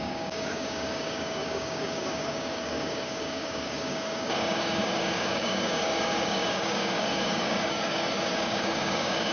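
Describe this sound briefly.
Jet aircraft turbine running steadily on the apron: a continuous rushing noise with a high steady whine.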